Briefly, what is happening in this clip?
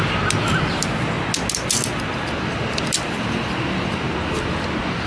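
Scattered small, sharp plastic clicks from an impact sprinkler head's arc-limiting collar and wire trip clip being handled, over a steady low outdoor rumble.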